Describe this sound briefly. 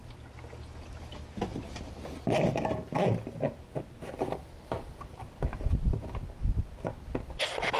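Knocks, scrapes and a little liquid sound as a fuel can's plastic spout is pulled out of the filler neck of a plastic fuel tank.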